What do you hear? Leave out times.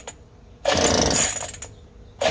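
Craftsman two-stroke gas leaf blower being pull-started.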